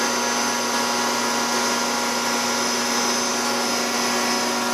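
Diesel injection pump test stand running steadily, turning a rebuilt six-cylinder Bosch inline injection pump during a fuel delivery check: an even mechanical hum with a constant tone over a hiss.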